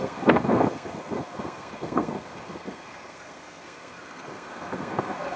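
Wind buffeting the microphone in gusts, strongest about half a second in and again around two seconds, then easing to a steadier rush before picking up near the end.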